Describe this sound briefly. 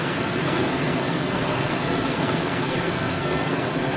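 Sliced onions frying in mustard oil in a kadai, a steady sizzle, with a steady low hum underneath.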